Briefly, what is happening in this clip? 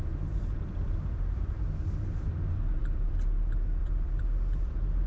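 Car driving along at a steady pace: a continuous low rumble of engine and road noise, with no change in speed.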